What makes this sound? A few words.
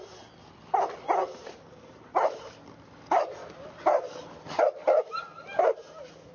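dog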